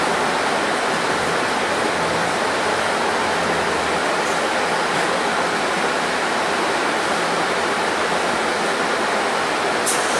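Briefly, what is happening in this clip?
Cabin noise of a Mercedes-Benz Citaro city bus under way: a steady rush of engine and road noise, with a low engine note that comes and goes as the bus drives through the curves.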